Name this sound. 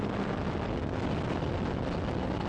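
race car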